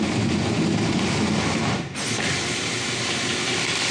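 Lego train running along plastic track: a steady rattling hiss that briefly dips about two seconds in.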